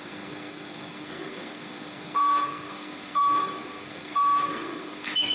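Workout interval timer counting down: three short beeps a second apart, then a longer, higher-pitched beep that marks the end of the timed plank hold.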